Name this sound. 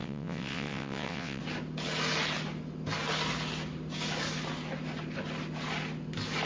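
flour mixing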